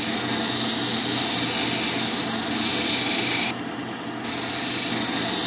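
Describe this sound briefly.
A tiger eye cabochon on a dop stick hissing against a wet, spinning diamond wheel of a cabbing machine, in fine-grit pre-polishing.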